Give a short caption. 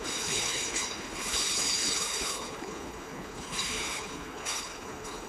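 Electric multiple unit rolling slowly over curved pointwork, its wheels squealing in high, shifting tones over a low rumble of wheels on rail.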